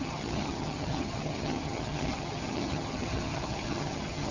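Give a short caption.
Steady rush of river water churned by the paddles of a turning waterwheel, with low, irregular buffeting of wind on the microphone.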